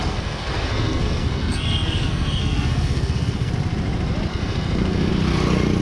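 KTM 250 Adventure's single-cylinder engine running at low revs as the motorcycle rolls slowly, a steady low rumble.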